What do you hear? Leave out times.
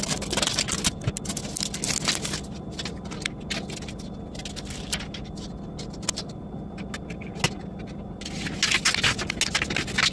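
Intermittent bursts of scraping, crinkling and clicking as peel-and-stick plastic panels are cut and handled, in three main spells with quieter gaps between.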